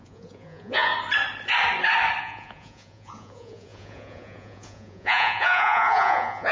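Small dog barking in two quick runs of short barks, one starting about half a second in and another near the end.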